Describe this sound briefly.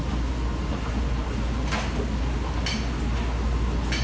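Laundrette washing machines and tumble dryers running with a steady low hum, and about five light clinks at irregular times.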